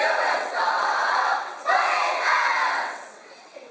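A school choral speaking team of boys and girls calling out two lines together in unison. The voices drop off about three seconds in.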